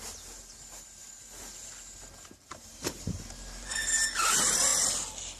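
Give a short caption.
HPI Savage XL Flux electric RC monster truck speeding across grass.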